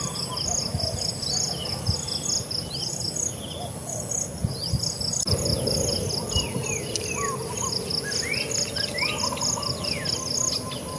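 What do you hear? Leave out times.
Insects in forest undergrowth.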